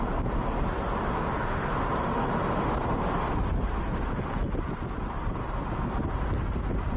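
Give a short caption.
Steady rushing noise of a moving car on the road, with wind buffeting the microphone.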